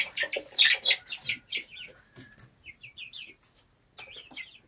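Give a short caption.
Chickens in a coop: chicks peeping in quick, almost continuous high chirps, with hens clucking.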